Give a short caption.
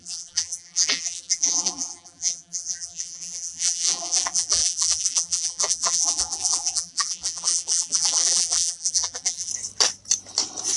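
Pliers crunching and tearing rotted wood out of a rusted shovel's socket: a steady, irregular run of small cracks and crackles with soft scrapes of wood and steel between them.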